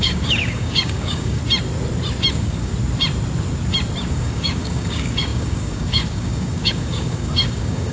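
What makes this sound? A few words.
animal call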